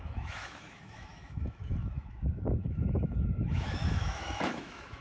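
RC car's electric motor and drivetrain whining as it is throttled: a short burst just under a second in, then a longer, louder rising whine from a little under four seconds in, with a low rumble underneath.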